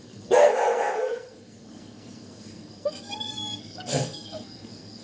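A tabby kitten mewing a few short times about three seconds in. Two loud, harsh bursts near the start are louder than the mews. A steady high chirr of crickets runs behind.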